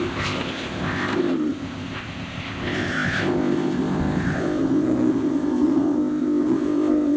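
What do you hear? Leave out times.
A 250cc four-stroke motocross bike engine at full race pace, its pitch rising and falling constantly as the rider works the throttle and shifts through corners and jumps.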